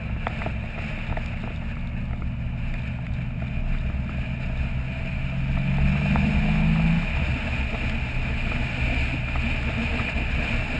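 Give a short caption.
Touring motorcycle's engine running at road speed, heard from a pole camera mounted on the bike, with steady wind and road noise.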